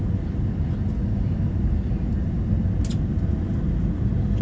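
Steady low rumble of an airliner's jet engines and airflow, heard inside the passenger cabin during the descent to land. There are two faint clicks, about three seconds and four and a half seconds in.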